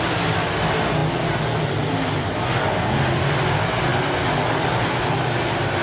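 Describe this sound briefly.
Semi late model dirt-track race cars running at speed, their engines making a loud, steady drone with no break.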